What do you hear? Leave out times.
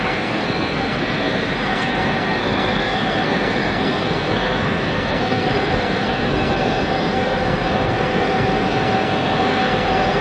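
Four Aviadvigatel PS-90A turbofans of an Ilyushin Il-96-300PUM at taxi power: a steady jet whine with several held tones over a rushing noise.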